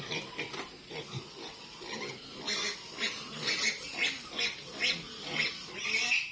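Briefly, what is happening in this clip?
Piglet squealing repeatedly while restrained for an ivermectin deworming injection.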